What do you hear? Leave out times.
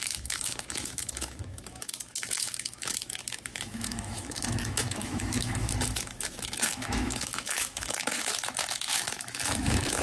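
Plastic foil wrapper of a Topps Chrome trading-card pack being torn open and crinkled in the hands.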